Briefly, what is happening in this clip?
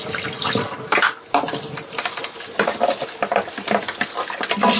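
Kitchen tap running into a stainless steel sink while things are washed and rinsed by hand, with scattered clicks and knocks.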